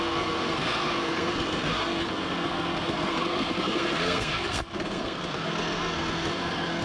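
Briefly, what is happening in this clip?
Two-stroke dirt bike engine, a 2022 Husqvarna TE150i, running under load on a trail ride, revving up and easing off again and again as it goes through the gears.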